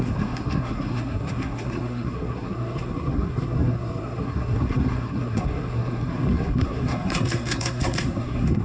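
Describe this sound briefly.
View Fan ceiling fan running, its motor giving a steady hum.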